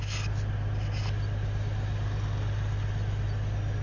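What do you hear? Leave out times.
A steady low hum.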